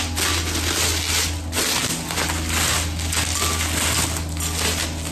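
Clear plastic wrapping crinkling and rustling in irregular handfuls as it is pulled off a ribbed glass vase.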